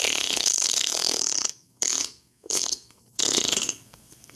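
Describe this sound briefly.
Fart noises.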